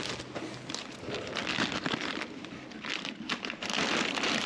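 Thin plastic bag crinkling as hands wrap it around a wiring connector, in irregular bursts, loudest about two seconds in and again near the end.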